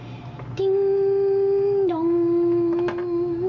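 A person humming two long steady notes, the second a little lower than the first.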